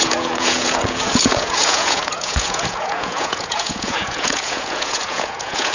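Footsteps through dry tall grass, with beagles baying faintly in the distance as they run a rabbit.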